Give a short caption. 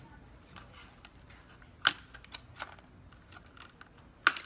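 Small plastic clicks and taps from handling a toy quadcopter's motor housing and arm.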